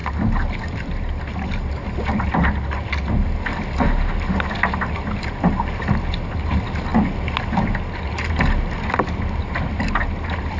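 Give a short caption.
Water lapping and splashing against a kayak's hull as it moves, with scattered small splashes and drips over a low steady rumble.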